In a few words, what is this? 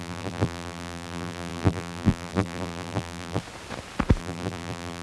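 film soundtrack noise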